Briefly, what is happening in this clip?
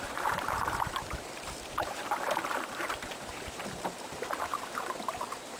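Paddles dipping and pulling through calm river water.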